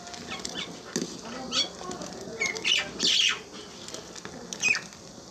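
Steel ladle stirring melting cream in an iron kadhai, with a few sharp clinks and scrapes against the pan, the loudest about three seconds in. The cream is being rendered into ghee and is stirred so it does not foam up. Short high chirps sound in the background.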